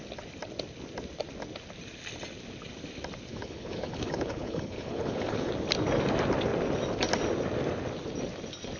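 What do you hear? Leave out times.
Mountain bike ridden down a dirt singletrack, heard from the rider's own camera: tyres rolling and crunching over the dirt, with scattered rattles and knocks from bumps.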